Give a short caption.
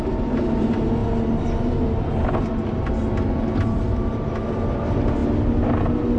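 Wheel loader's diesel engine running under load while it pushes snow with a Metal Pless pusher, a steady engine hum throughout.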